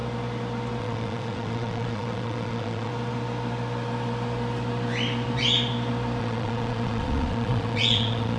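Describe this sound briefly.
Steady electrical hum of the aquarium's running pump, with a bird chirping over it.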